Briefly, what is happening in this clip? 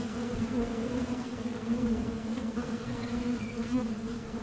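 A mass of honeybees buzzing: a steady, even-pitched hum of many wingbeats, with a few brief louder buzzes as single bees pass close.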